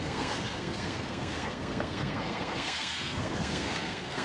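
Strong wind of about 25 to 30 knots buffeting the microphone over a choppy, whitecapped sea, with the rush of waves against the boat. The noise is loud and steady, with gusts rising and falling.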